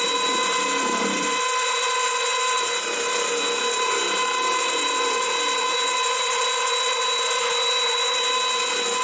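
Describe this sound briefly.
CJ0618 mini lathe running at a steady speed, with a constant high motor whine, while a cutting tool faces a brass bar with a rough scraping sound.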